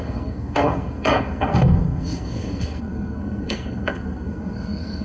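The hinged crisping lid of a Ninja Foodi multi-cooker being swung shut: a few light knocks, then a heavier thud as it closes about two seconds in. A faint steady high whine then sets in, and two light clicks follow as the control-panel buttons are pressed.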